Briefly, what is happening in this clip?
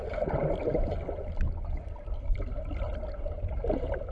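Water sloshing and gurgling, heard muffled from underwater, with frequent dull low knocks.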